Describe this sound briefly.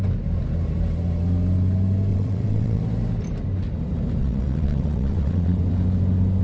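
A 1987 Jeep Comanche's AMC 4.0L straight-six is heard from inside the cab as the truck drives.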